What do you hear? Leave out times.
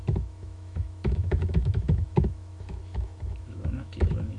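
Computer keyboard typing, keystrokes coming in short quick runs with pauses between, over a steady low hum.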